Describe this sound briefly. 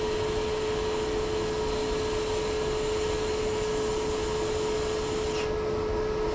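Hot air rework station running steadily while it heats a stacked iPhone XS logic board to reflow the solder joints: a faint constant hum with a light hiss.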